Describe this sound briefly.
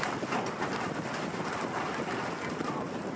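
Hail and rain pelting wet pavement: a dense, steady patter of hailstones hitting asphalt, with many small sharp ticks.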